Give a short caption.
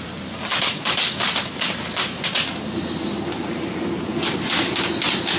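Stranded copper wires being slid through Seal-Tite liquid-tight flexible conduit: irregular clusters of sharp clicks and scraping as the wires rub and catch along inside it.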